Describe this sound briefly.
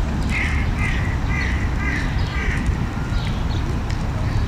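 Hooded crow calling.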